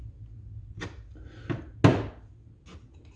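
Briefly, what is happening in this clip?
Light clicks and taps of small shock rebuild parts being handled: metal pieces and the shock shaft set against a plastic parts tray.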